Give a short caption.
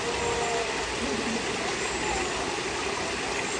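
Shallow stream trickling over and between stones in a rocky bed, a steady rush of water.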